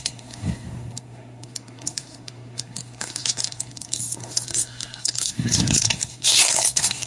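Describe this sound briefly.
Foil wrapper of a 1996 Pinnacle baseball card pack crinkling and tearing as it is pulled open by hand.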